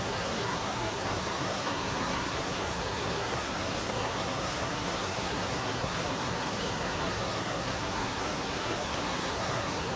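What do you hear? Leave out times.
Steady rushing of a mountain river.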